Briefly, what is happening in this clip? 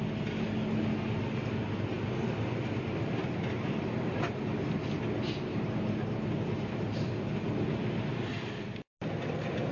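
Hino RG bus engine running, heard inside the non-air-conditioned cabin together with road and cabin noise, its pitch shifting now and then.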